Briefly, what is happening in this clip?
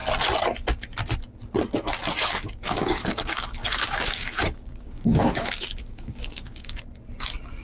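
Plastic trading-card pack wrappers crinkling and rustling as packs are handled and pulled from the box, in irregular crackling bursts.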